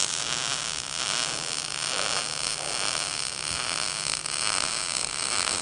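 MIG welding arc running a bead on a steel lap joint: a steady crackling buzz as the wire feeds into the puddle.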